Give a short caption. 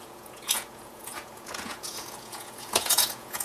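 Foil chip bag crinkling and Barcel Fuego chili-and-lime potato chips being bitten and crunched, in short sharp crackles.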